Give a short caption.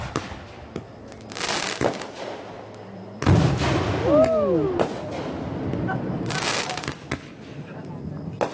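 Consumer aerial fireworks going off in quick succession: many sharp pops and crackles throughout.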